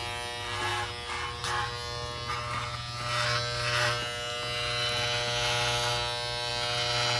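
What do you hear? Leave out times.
Wahl electric shaver buzzing steadily as it shaves a man's head bald, with an irregular rasping over the hum as the blades pass through the hair.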